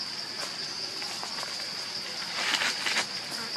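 Steady high-pitched insect drone, with a few soft rustles and clicks about two seconds in.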